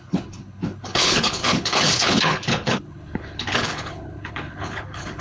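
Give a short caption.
Extractor fan's white frame scraping and knocking against the rough edges of the wall opening as it is pushed and worked into place, in a few bursts.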